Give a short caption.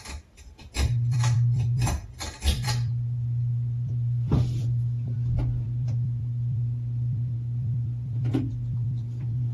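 Monte Carlo Premier ceiling fan.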